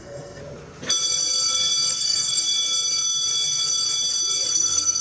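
Electric bell ringing loudly and steadily for about four seconds, starting suddenly about a second in and then cutting off.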